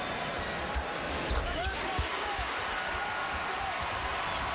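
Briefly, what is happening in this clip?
Basketball bounced on a hardwood court at the free-throw line, a series of short thumps, under steady arena crowd noise.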